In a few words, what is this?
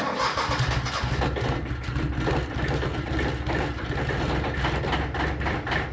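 tractor engine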